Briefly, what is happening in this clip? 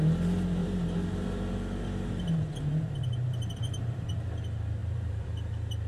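Polaris Ranger XP 1000's twin-cylinder engine running as the side-by-side drives, heard from inside the cab.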